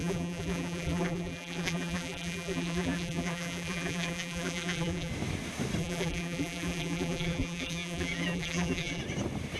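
Wind on the microphone and breaking surf make a loud, steady rumble, with gulls calling over it briefly near the end.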